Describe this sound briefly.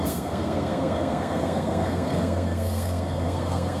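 GBRf Class 66 diesel-electric locomotive passing close by.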